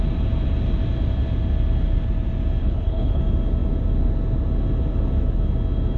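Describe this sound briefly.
Helicopter in cruising flight, heard from inside the cabin: a loud, steady rotor and engine rumble with a constant high whine over it.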